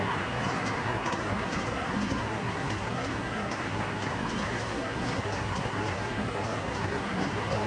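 Steady low engine hum over a wide hiss, with faint short high chirps repeating two or three times a second.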